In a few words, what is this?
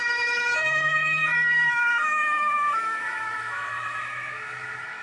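siren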